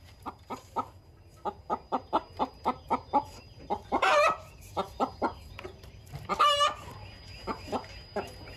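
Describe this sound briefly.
Backyard chickens clucking in short, quick runs.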